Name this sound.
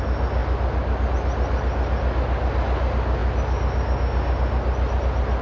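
ship engine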